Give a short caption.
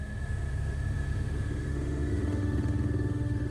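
Helicopter in flight heard from inside the cabin.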